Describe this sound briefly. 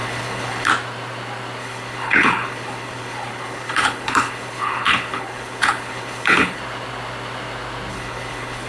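Keys pressed one at a time on a Ducky Shine 3 mechanical keyboard.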